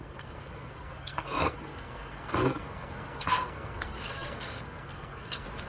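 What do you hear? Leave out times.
Close-miked slurping of hot and sour sweet potato glass noodles from a paper cup, with chewing in between.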